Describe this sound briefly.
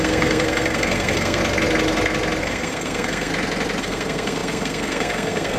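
Forklift engine running while lifting and moving the planer's infeed table on chains.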